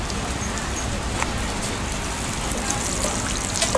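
Thin scallion-pancake dough laid into an oiled griddle pan, frying in the oil with a light sizzle and a few small crackles, over a steady low background hum.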